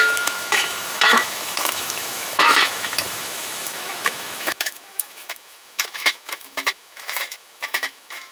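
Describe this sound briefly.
Hot oil sizzling as snake deep-fries, with a few loud clanks of a metal utensil against the pan.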